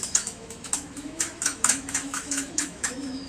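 Crisp crunching and clicking of panipuri shells being bitten and chewed, irregular sharp crunches several times a second.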